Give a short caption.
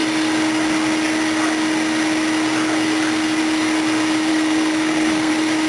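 Upright vacuum cleaner running steadily through its hose attachment: a constant motor whine over the rush of air.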